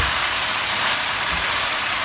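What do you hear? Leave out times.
Noodles, chicken and vegetables sizzling in a hot nonstick wok as they are tossed with tongs: a steady hiss, with a couple of soft knocks.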